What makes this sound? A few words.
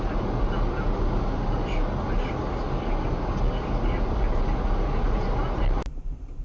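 car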